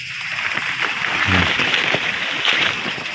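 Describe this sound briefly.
Coffee leaves and branches rustling as a hand handles clusters of green coffee cherries, with a few brief clicks. A steady faint high-pitched hiss lies underneath.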